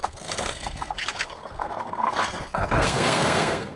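A steel chain rattling and clanking against wooden boards and a metal sprocket as it is pulled by hand. The clatter is irregular throughout, with a heavier stretch of scraping rattle in the last second.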